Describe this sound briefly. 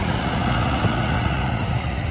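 A motor vehicle driving past on the road.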